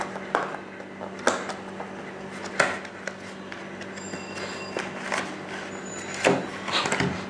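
A cardboard box being opened by hand: its flap pulled and the box handled, with several sharp knocks and rubs of cardboard over a steady low hum.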